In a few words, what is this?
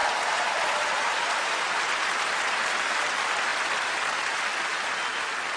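applause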